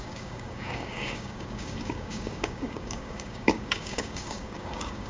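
A person biting and chewing toasted kaya toast, with scattered sharp crisp clicks from the toast. The loudest click comes a little past the middle, followed by a few quicker ones.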